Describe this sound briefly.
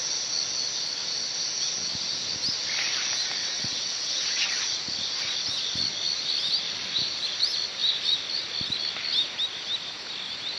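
Crickets chirring steadily in a high, fast pulsing trill.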